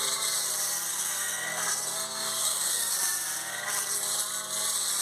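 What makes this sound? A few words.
brushcutter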